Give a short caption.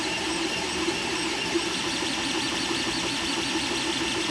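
3D printer running while printing.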